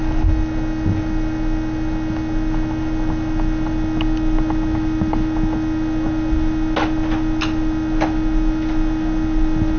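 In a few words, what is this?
hum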